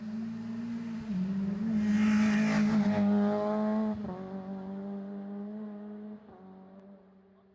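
Rally car passing at speed, its engine loudest about one and a half to three and a half seconds in, then dropping in pitch and fading as it drives away.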